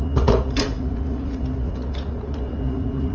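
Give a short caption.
Scattered clicks and knocks of a screwdriver and wires being worked in an open breaker panel, over a steady machine hum.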